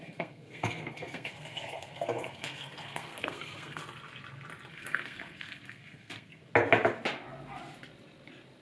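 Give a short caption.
A metal spoon clinking and scraping against a ceramic mug and jar, with sharp knocks as a jar lid and utensils are set down.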